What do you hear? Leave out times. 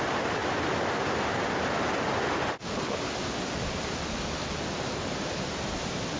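Steady outdoor rushing noise with no rhythm, heard through several spliced clips.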